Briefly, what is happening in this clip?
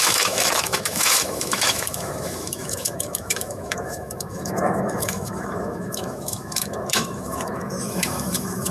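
Metal tools clinking and scraping against a car's front strut and its fittings.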